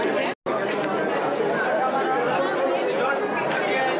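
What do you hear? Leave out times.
Steady hubbub of a crowd, many people talking at once with no single voice standing out.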